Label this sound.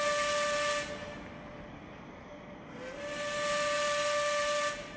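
horn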